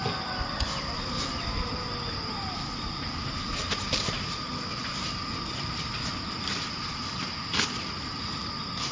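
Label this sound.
insects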